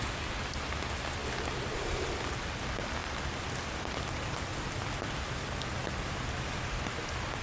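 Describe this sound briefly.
Light rain falling on a garden's leaves and lawn: a steady soft patter with irregular sharp taps of single drops landing close by.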